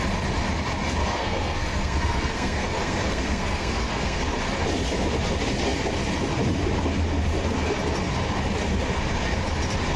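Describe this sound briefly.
CR Rajdhani Express passenger coach running on the track, heard from on board: a loud, steady rumble of wheels on rails that holds at an even level throughout.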